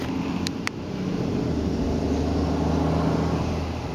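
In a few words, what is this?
vehicle engine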